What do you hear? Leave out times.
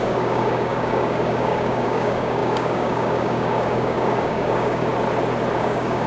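A steady mechanical hum with an even rushing noise over it, and a couple of faint ticks.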